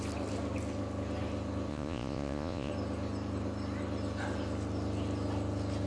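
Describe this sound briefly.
Vehicle engine idling steadily as a low hum, with faint short chirps and a few light clicks over it.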